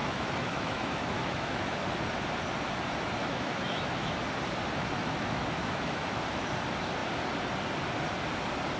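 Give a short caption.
Steady rush of flowing water.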